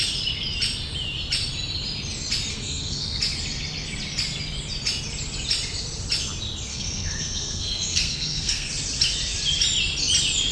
Forêt de Corsuet, Aix-les-bains France - Tempo pic.
Près d'un nid de pic concert d'oiseaux en forêt de Corsuet.